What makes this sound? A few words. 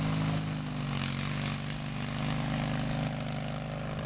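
garden tractor engine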